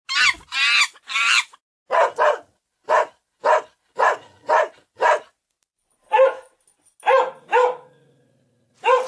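A dog barking repeatedly: about fourteen short barks, a few early on, then a steady run of about two a second, then a handful more spaced out with pauses between them.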